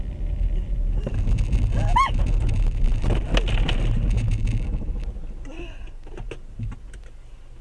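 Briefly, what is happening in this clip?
Car driving, a steady low engine and road rumble.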